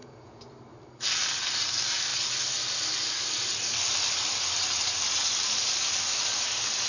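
Raw chicken breasts frying in avocado oil on a hot Blackstone flat-top griddle: a steady sizzle that starts suddenly about half a second in, after a brief scrub of the oiling brush and a short lull.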